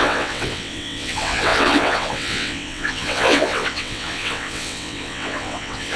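Slow wading steps through shallow river water: three faint sloshing swishes about a second and a half apart, over a low, steady trickle of water.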